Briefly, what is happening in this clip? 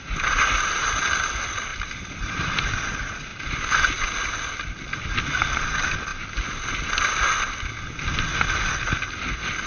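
Skis scraping and carving over groomed snow.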